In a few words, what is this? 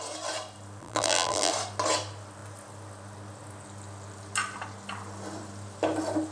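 spatula in wok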